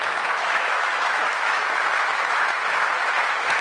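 Audience applauding: many hands clapping steadily and loudly.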